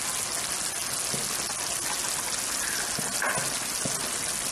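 Chicken pieces and sauce sizzling gently in a clay tajine over low heat: a steady soft hiss with scattered small crackles. One light tap about three and a half seconds in.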